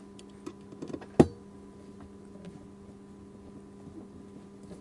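A few small metallic clicks and taps as a screw, spacer and screwdriver are handled against a steel Molle panel, the sharpest about one and a half seconds in, over a steady low hum.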